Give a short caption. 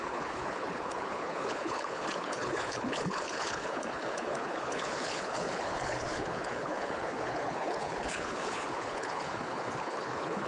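Shallow river water running over stones with a steady rushing sound.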